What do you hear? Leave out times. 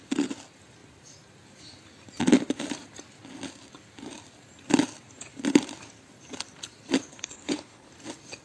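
Close-up crunching and chewing of crispy fried cassava snacks.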